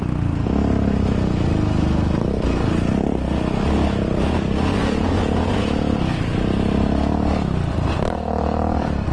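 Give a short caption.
Yamaha Raptor 700 sport ATV's single-cylinder engine running hard on a dirt trail, its pitch rising and falling again and again as the throttle is worked and it shifts through the gears.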